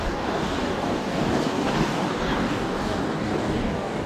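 Small sea waves washing and splashing in knee-deep water around a wading angler's legs, a steady rushing wash with wind on the microphone.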